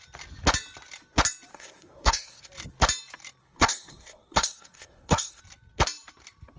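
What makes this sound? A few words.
rifle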